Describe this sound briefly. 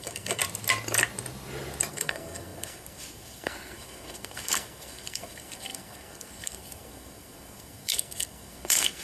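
Small metal clicks and taps of a carburetor and its throttle linkage being worked off a small engine's intake by hand.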